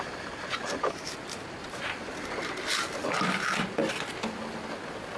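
A clear plastic packaging bag crinkling and rustling as it is picked up and handled, with a few light clicks and taps. The handling is busiest about halfway through.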